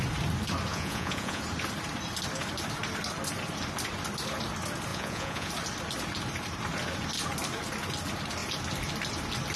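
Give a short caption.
Steady rain falling, with many single drops ticking and tapping close by over an even hiss.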